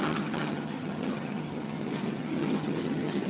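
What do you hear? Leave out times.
A center-cab switcher locomotive pulling a string of flatcars slowly past: a steady rumble of the wheels with repeated clicking over the rail joints.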